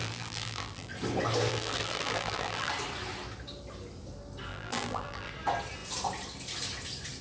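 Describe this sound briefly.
Tap water running and splashing in a kitchen sink as leafy greens (sawi, mustard greens) are rinsed by hand, with a few sharp knocks.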